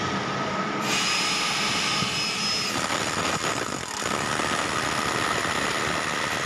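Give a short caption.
Electric hammer drill with a long masonry bit boring into a concrete wall, running steadily under load and easing off briefly a couple of times.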